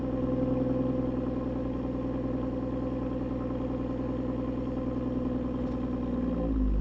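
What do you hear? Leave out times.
Ford Fusion Sport's 3.5-litre Cyclone V6 idling through the stock exhaust with only the resonator deleted, just after start-up.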